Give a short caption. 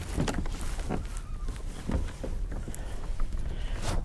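Wind buffeting the microphone in a steady low rumble, with a few scattered knocks and bumps from rod and gear being handled on a plastic fishing kayak.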